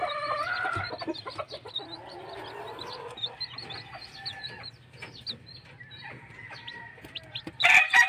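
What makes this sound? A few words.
rooster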